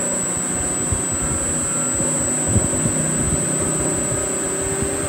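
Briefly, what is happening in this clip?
Powermatic Model 90 lathe's 1 hp three-phase motor, driven by a variable frequency drive, speeding up as the drive is stepped from about 24 Hz to over 100 Hz, far past its normal 60 Hz. A steady high whine sits over the running motor, and the sound grows louder and rougher.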